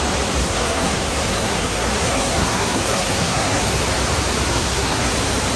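Steady, even rushing ambience inside a large glass conservatory dome, with no distinct events.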